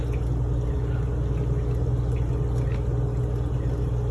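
Warm sparge water poured slowly in a thin stream from a glass measuring jug onto a bed of crushed malt in a strainer, a soft trickle rinsing the sugars from the grain. A steady low hum runs underneath.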